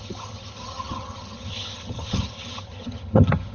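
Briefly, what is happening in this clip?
Soft hiss with light rustling and handling noises in a small fishing boat.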